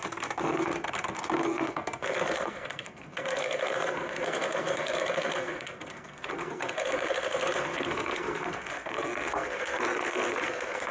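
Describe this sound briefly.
Electric printing calculator clattering as its keys are punched and its print mechanism prints entries onto the paper tape: quick runs of mechanical clicks with short breaks between them.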